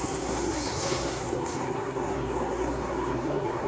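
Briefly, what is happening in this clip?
MTR M-Train electric multiple unit running, heard from inside the car: a steady rumble of wheels on rail and running gear.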